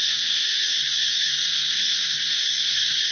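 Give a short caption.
A chorus of insects droning steadily at a high pitch, unbroken and unchanging.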